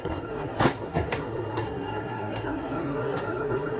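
Travel trailer's electric slide-out mechanism running as the dinette slide room extends: a steady motor hum that grows slightly louder, with a few clicks and knocks from the mechanism.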